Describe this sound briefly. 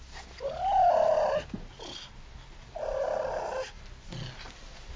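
Lion cub calling: three short calls that slide up and down in pitch.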